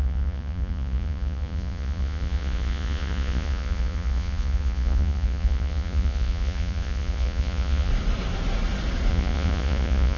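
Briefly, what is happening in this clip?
Car driving along a flooded street: a steady low rumble of engine and road noise.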